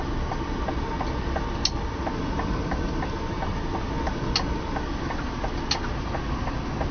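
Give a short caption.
Lorry engine and road noise heard from inside the cab while driving: a steady low rumble.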